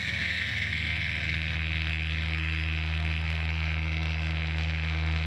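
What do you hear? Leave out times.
Electric guitar leaning against a Fender amplifier, feeding back through Death By Audio effects into a loud, steady, distorted noise drone.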